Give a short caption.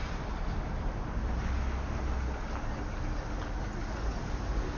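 Street traffic.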